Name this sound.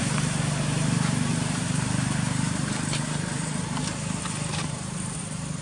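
vehicle engine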